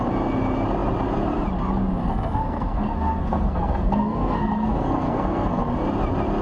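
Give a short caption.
Off-road rally car running hard on a rough stage: the engine's revs rise and fall over a continuous rumble, with scattered knocks and rattles.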